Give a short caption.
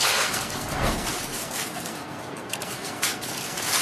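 Rustling and handling noises of people and objects moving about.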